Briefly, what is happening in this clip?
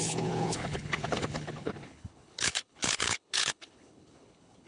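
Gas cutting torch hissing steadily as it cuts through the forklift's steel frame, heard in several stretches that stop abruptly.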